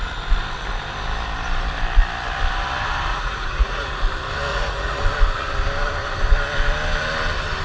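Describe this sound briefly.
Small moped engine of a punnvõrr race bike running hard, its pitch rising and falling again and again as the rider throttles on and off, with wind buffeting the helmet-mounted microphone.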